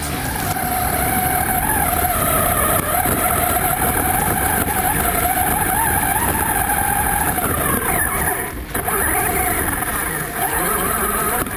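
Small RC car's motor whining as it drives, its pitch wavering up and down with the throttle over rough tyre and running noise, with a brief dropout about nine seconds in.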